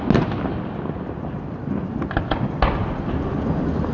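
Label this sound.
fireworks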